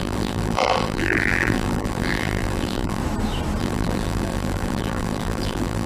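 An aluminium drink can set down on a wooden tabletop: one sharp clack about a second in, followed by a brief breathy rasp. Faint high chirps sit in the background.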